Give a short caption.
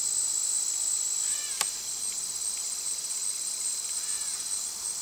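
Steady, high-pitched insect chorus trilling without a break.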